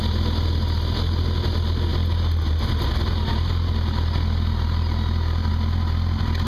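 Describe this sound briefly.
Yamaha FJR1300's inline-four engine running at road speed under a steady rush of wind noise.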